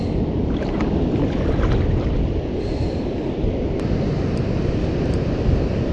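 Wind buffeting the microphone in a steady low rumble, with water lapping underneath and a few faint clicks.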